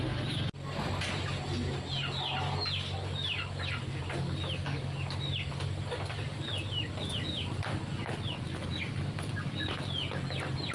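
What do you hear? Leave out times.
Birds cheeping: many short, high, falling chirps at irregular intervals over a steady low hum.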